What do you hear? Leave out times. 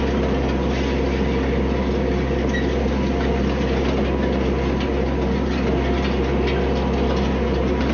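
Yanmar tractor's diesel engine running steadily under light load, with the continuous clatter and rattle of an old ground-driven side-delivery hay rake's reel, tines and gears turning as it is towed through hay.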